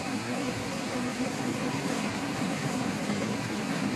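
Steady machine hum with fan noise from a running powder-bed-fusion metal 3D printer and its ventilation: a low drone with a few faint steady tones over it, unchanging throughout.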